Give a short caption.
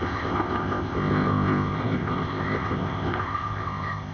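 Motorcycle engine running at low speed as the bike rolls through shallow water and over riverbed stones, with scraping and clattering from the tyres on the gravel.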